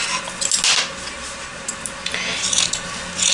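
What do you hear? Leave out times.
Steel scissors cutting felted wool prefelt.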